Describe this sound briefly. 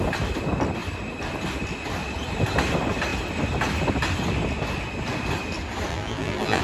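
R160-series subway train rolling along elevated steel track, its wheels rumbling and clacking over rail joints.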